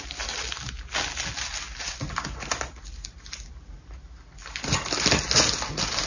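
Small plastic bags of diamond-painting drills crinkling as they are handled and sorted. The crinkling eases for a second or so in the middle, then picks up again near the end.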